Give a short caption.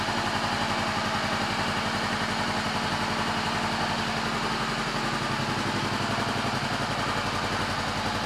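2013 Honda CBR500R's parallel-twin engine idling steadily through its Yoshimura aftermarket exhaust.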